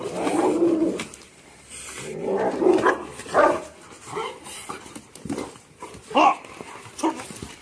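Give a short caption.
Dogs fighting: rough growling and snarling, broken by short yelps and barks, with sharp knocks and clicks throughout.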